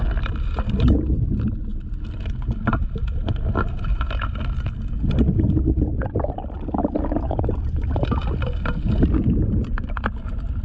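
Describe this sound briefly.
Underwater sound of a four-inch gold suction dredge working the stream bed: a steady low drone from the dredge's motor and pump carried through the water, with scattered knocks of stones rattling into the intake nozzle. It is muffled by the camera's underwater housing.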